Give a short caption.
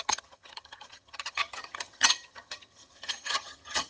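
Tinplate toy parts clinking and clicking as they are handled and taken apart, in scattered clusters of sharp metal clicks and knocks with quieter gaps between.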